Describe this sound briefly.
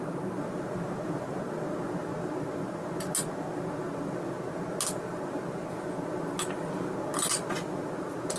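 Small metal reel parts, such as screws, washers and bearings, clinking against shallow stainless parts trays and against each other as they are handled. The light clicks come one at a time.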